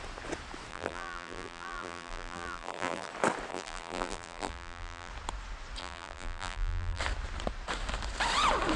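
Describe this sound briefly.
Footsteps on gravel and the handling of a packed dome tent: the carry bag being opened.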